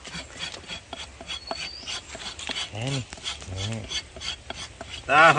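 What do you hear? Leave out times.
A hand blade scraping and paring an elephant's toenail in many quick, repeated strokes.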